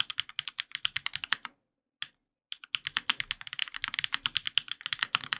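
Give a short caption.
Fast typing on a Sangeo 65 custom mechanical keyboard with lubed Durock POM linear switches on an aluminum plate and GMK keycaps: a dense run of crisp keystroke clacks, broken by a few brief pauses.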